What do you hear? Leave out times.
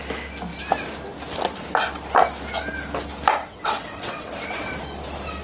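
Kitchen knife slicing a squash on a wooden cutting board: irregular sharp chops.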